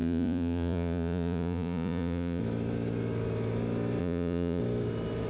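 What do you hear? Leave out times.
An ATV's engine running under way. Its note climbs and drops several times as the rider speeds up and eases off, and holds steady in between.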